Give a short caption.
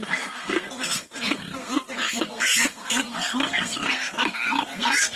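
Piglets squealing while being caught and handled for iron injections. The squeals are high-pitched and come one after another with hardly a break.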